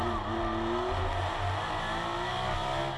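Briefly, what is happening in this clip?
Porsche 911 RSR's flat-six engine heard from inside the cockpit at racing speed, its pitch climbing as it revs out and dropping sharply several times as the driver shifts and lifts for corners.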